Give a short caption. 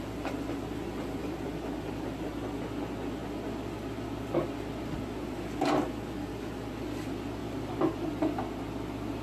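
Wooden hive parts and a metal hive tool knocking and clunking as frames and boards are handled in a wooden hive box. There are scattered sharp knocks.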